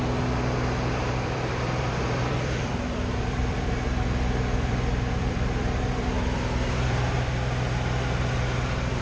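Steady drone of a light aircraft's engine heard from inside the cabin in flight, a constant low hum over rushing air noise.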